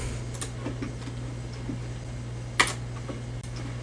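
A few faint computer mouse clicks over a low steady hum, the clearest about three seconds in.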